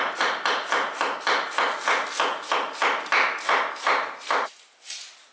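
Knife chopping vegetables on a cutting board, a fast even run of about three or four strokes a second that stops about a second before the end.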